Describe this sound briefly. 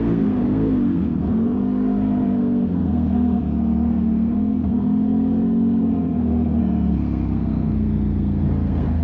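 ATV engine running at close range while riding a dirt trail, its pitch rising and falling again and again as the throttle is worked.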